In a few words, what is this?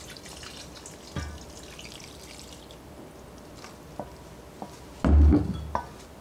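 pouring liquid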